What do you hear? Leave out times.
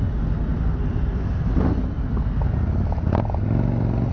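Harley-Davidson Electra Glide's V-twin engine running under way, its note rising and falling several times as the bike accelerates and eases off.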